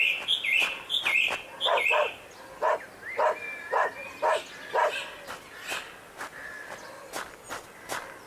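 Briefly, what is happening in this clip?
Garden birdsong: a run of five quick, falling high chirps.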